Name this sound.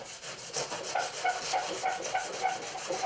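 sandpaper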